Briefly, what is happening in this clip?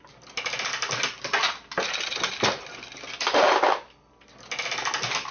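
Dillon 1100 progressive reloading press being cycled to load 9mm rounds.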